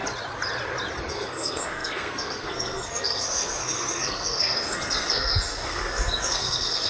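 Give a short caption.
Songbirds chirping and singing in short high trills throughout, over the steady rush of flowing river water.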